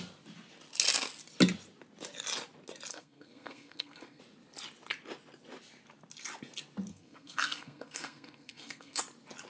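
A person biting into and chewing crunchy fried wonton chips topped with poke, making repeated crisp crunches throughout. The loudest bites come about a second in.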